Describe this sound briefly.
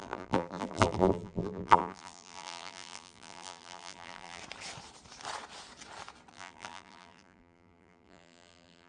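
Crinkling and rustling of packaging being handled.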